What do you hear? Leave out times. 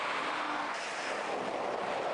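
Highway traffic passing at speed: trucks, a coach bus and cars, their tyre and engine noise swelling and fading in several waves.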